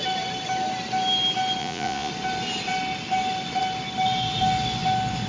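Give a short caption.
Railway level-crossing warning bell sounding a single tone that pulses evenly and without pause while the barrier is down.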